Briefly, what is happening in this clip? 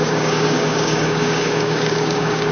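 A long knife sawing through a rare reverse-seared eye of round roast, with faint wet squishing and scraping, over a steady low electrical hum.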